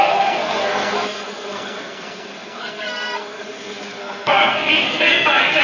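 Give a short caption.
A man's race-commentary voice talking continuously, his words not made out.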